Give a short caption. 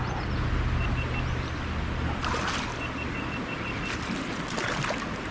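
Small mountain creek flowing, a steady rush of water over a low rumble.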